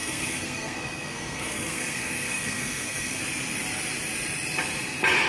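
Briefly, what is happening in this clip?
LVD CNC hydraulic press brake working sheet metal.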